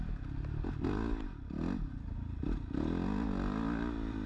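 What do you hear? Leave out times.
Motocross bike engine heard from on board, revving up and falling off again and again as the rider opens and closes the throttle through the turns and straights of a dirt track.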